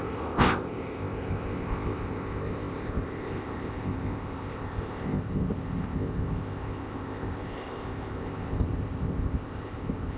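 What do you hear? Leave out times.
JR Freight EH500 electric locomotive standing with its equipment running: a steady drone, mostly its cooling blowers.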